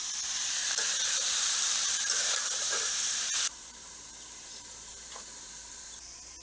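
Spiny gourd pieces sizzling loudly as they fry in a wok, with a few sharp scrapes of a metal spatula stirring them. About three and a half seconds in, the sizzle cuts off suddenly to a much quieter steady hiss.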